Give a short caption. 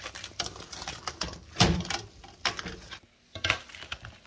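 Irregular clicks and knocks of a cooking spoon against a steel pot and a plate as soup is served out.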